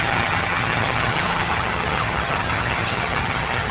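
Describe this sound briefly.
Heavy diesel engines of a dump truck and a Caterpillar excavator running steadily, with a few sharp knocks and a louder thump late on.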